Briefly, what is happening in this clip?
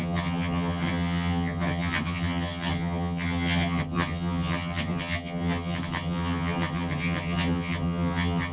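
Mountain bike riding a dirt trail, heard through the rider's action camera: steady wind buffeting and rumble from the tyres on the ground, with frequent small rattles and knocks as the bike rolls over bumps.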